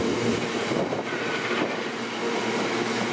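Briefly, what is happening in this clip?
A freight train's long rake of box wagons rolls past at speed, the wheels rumbling and clattering on the rails.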